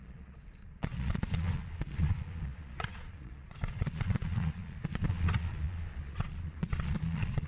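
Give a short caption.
Aerial firework shells bursting in rapid, overlapping volleys, with sharp reports over a deep rumble.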